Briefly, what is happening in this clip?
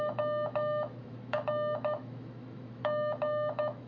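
Morse code (CW) beeps at one steady pitch from the AE Morse tutor app, played through a Motorola Droid phone's speaker: random practice words sent as dits and dahs, with extra space between characters to slow them to about 5 to 8 words a minute. Two words.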